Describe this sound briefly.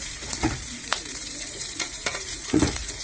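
Fish frying in hot oil in a blackened wok: a steady sizzle, with a metal spatula knocking and scraping against the pan several times.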